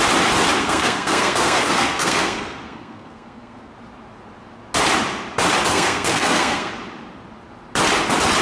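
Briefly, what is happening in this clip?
Pistol shots on an indoor firing range, each with a ringing echo off the range walls.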